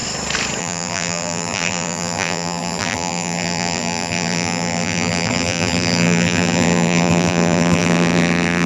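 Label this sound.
motorcycle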